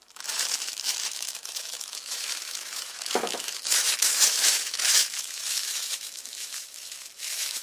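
Disposable plastic piping bag crinkling and rustling as it is filled with mousse and squeezed and twisted by hand, with a brief soft thump about three and a half seconds in.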